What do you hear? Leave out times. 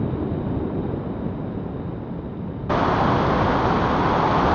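Wind rushing over a camera microphone on a paraglider in flight, a steady noisy rush.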